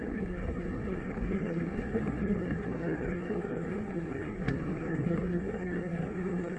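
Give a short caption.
Steady wind rush and road noise on the microphone of a camera riding along on a road bicycle.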